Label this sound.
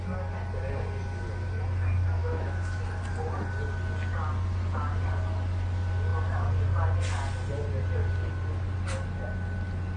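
vehicle engine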